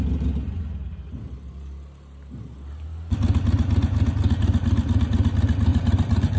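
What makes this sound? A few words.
motorcycle engine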